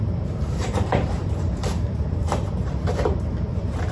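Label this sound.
wallpaper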